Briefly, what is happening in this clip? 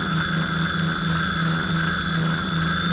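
Steady high whine and hum of an FPV drone's electric motor and propellers running in flight.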